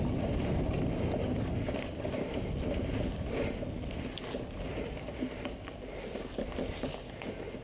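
Bicycle rolling over a packed-dirt pump track: a rumble of tyres and wind on the microphone, with scattered clicks and rattles from the bike over the bumps. It grows quieter toward the end.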